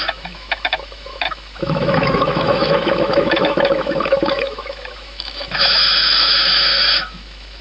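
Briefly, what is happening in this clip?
Scuba diver breathing through an open-circuit regulator underwater.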